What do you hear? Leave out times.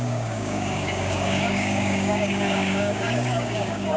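Lamborghini Murciélago's V12 engine running at low speed as the car creeps forward.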